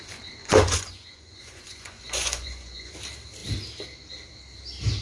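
Cut firewood logs dropped onto dry grass: one sharp knock of wood about half a second in, followed by a few softer knocks and rustles.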